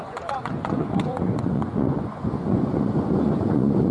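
Indistinct voices over a rough, rumbling background, with a quick irregular run of sharp clicks or taps in the first two seconds.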